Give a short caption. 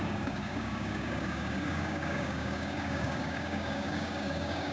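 Sonalika tractor's diesel engine running steadily under load, pulling a rotary tiller through a flooded paddy field and churning mud and water.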